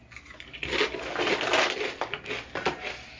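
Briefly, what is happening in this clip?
Close-up crunching of kettle-cooked potato chips being chewed: irregular crisp crunches coming in clusters.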